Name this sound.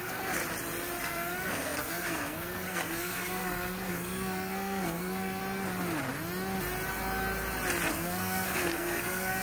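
motor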